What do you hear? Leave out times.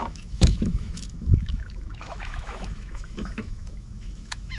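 Fishing gear being worked in a plastic kayak.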